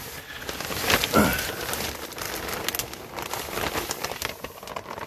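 Plastic vapor barrier sheeting on a crawlspace floor crinkling and rustling under someone crawling over it, loudest about a second in.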